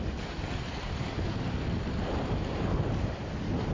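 Wind buffeting the microphone with a steady low rumble over the wash of sea waves breaking on rocks.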